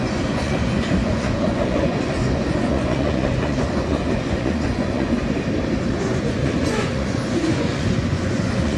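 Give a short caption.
Freight train of tank cars and covered hopper cars rolling past at steady speed: a continuous rumble of steel wheels on rail with occasional clicks.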